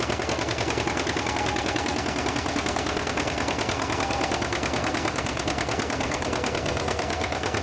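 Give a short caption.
John Deere two-cylinder tractor engine pulling a sled under full load, its exhaust popping in a rapid, even beat.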